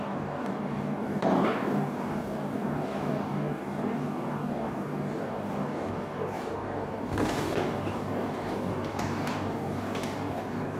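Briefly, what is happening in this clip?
A whiteboard being wiped clean with a cloth: faint rubbing strokes with a few sharp knocks against the board.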